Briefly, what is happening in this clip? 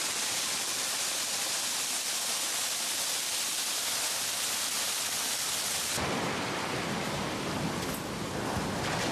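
Waterfall pouring off a cliff onto the beach: a steady, loud rushing hiss of falling water.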